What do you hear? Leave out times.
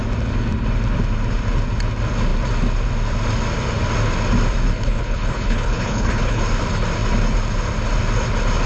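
A car driving along a road: a steady low rumble of engine and road noise.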